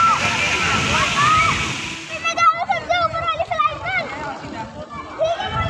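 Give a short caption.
Water pouring and splashing steadily from a water-park splash play structure into a shallow pool.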